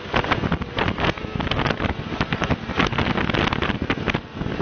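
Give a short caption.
Snowmobile ridden fast over bare, snowless ground: the engine runs under a constant rattling and knocking of the skis and track on dirt and brush, its pitch rising and falling a few times with the throttle. Wind noise on the microphone.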